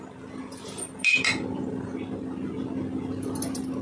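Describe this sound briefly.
Kitchen dishes and utensils clattering.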